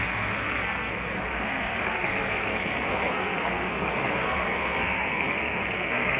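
Steady, even outdoor hiss with no distinct events, growing slightly louder near the end.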